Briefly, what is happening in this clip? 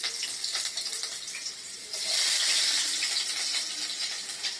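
Chopped onion sizzling and crackling in hot oil in a pot.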